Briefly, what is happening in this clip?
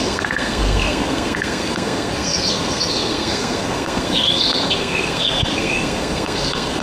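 Woodland birds singing.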